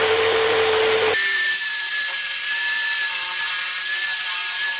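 Bosch 1587 AVS variable-speed jigsaw, mounted upside down as a scroll saw, running and cutting through plywood. About a second in, the sound changes abruptly to a louder, harsher sawing noise with a steady high tone.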